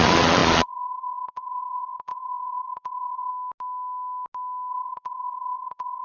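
Rushing river water over rocks for about a second, then it cuts off suddenly and a steady edited-in beep tone near 1 kHz takes its place, broken by short gaps about every three quarters of a second.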